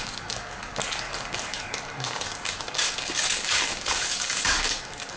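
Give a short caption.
Foil wrapper of a trading-card pack crinkling and tearing as it is opened by hand, in a run of short crackles.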